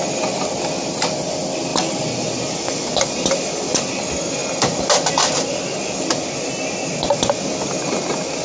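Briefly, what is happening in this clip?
MEC FL-8 spring-forming machine running, a steady hum under frequent sharp metallic clicks and clinks at an irregular pace as it forms tiny double torsion springs from .024-inch wire.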